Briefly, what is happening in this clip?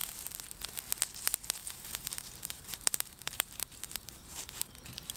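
Charcoal fire crackling with frequent sharp pops over a steady hiss, under a whole duck roasting on a spit.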